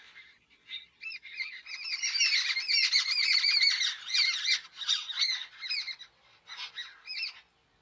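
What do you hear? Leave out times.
A flock of jungle babblers calling together in harsh, squeaky chatter, with several birds overlapping.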